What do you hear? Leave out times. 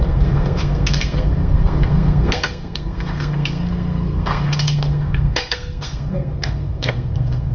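Socket ratchet wrench clicking in short irregular runs while connecting-rod bolts in an engine block are tightened, with sharp metallic ticks over a low steady hum.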